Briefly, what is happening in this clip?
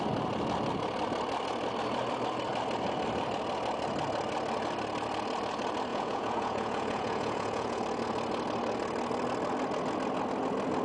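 Old Caterpillar crawler tractor's diesel engine running steadily and loudly as the machine drives under its own power.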